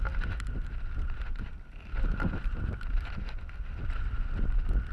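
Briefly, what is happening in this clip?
Mountain bike ridden fast down a gravel forest trail: wind on the microphone, tyres rolling over loose gravel and the bike rattling over bumps.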